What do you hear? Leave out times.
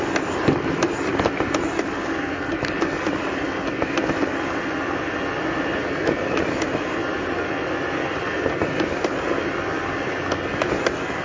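A simple robot vacuum cleaner running: its suction motor and brushes make a steady whirring hum, with occasional short clicks and knocks as it moves over the floor.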